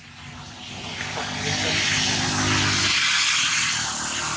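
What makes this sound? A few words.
aircraft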